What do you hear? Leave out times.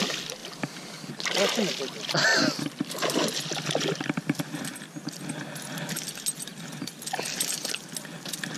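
Spinning reel being cast and cranked in.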